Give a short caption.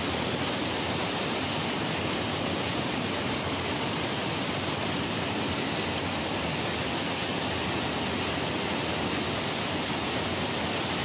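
Overflowing spring water rushing steadily over rocks, a loud, even rush with no breaks, the spring in spate after heavy rain.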